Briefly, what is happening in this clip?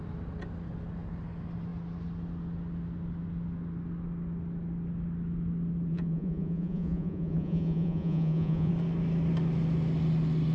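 Highway traffic passing.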